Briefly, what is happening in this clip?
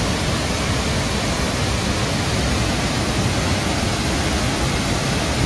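Waterfalls rushing into a rock pool: a steady, even roar of falling water.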